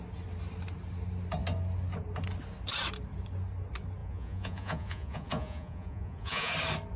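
DeWalt cordless impact wrench run in two bursts on a lug nut over a washer stack, pulling a new wheel stud into the hub: a brief burst about two and a half seconds in and a longer one near the end, with light metal clicks between.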